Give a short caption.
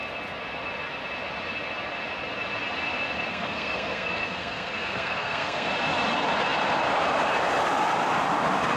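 Airbus A320 jet engines at takeoff power. A steady high whine is heard first.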